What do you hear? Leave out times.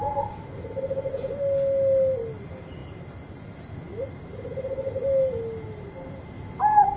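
Zebra dove cooing.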